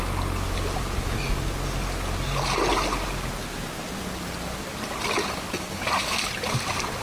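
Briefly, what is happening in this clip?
Water splashing as a person wades out of a river.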